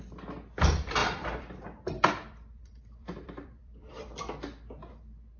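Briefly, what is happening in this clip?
Wooden Glimåkra Standard floor loom being worked for overshot weaving.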